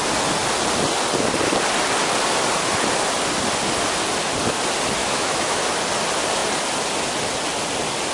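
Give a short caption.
The Grey Mare's Tail waterfall pouring into its plunge pool, heard close to its foot: a loud, steady, even rush of falling water.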